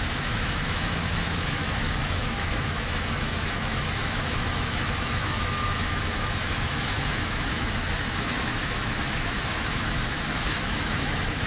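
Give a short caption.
Heavy rain hitting a Kenworth T350 truck's cab and windscreen, heard from inside the cab, over the steady running of its Cummins ISC diesel engine.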